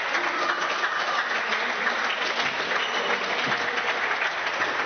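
Spectators applauding: many hands clapping in a dense, steady patter that continues throughout.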